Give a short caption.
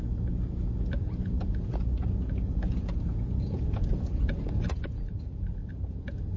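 Car driving through soft, deep sand, heard from inside the cabin: a steady engine and tyre rumble with light rattling clicks from the interior.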